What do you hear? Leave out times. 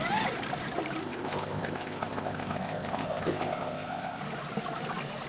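Brushed electric motor and gear transmission of an RC scale crawler whining, its pitch rising and falling with the throttle as it climbs over rocks and logs. Running creek water trickles underneath.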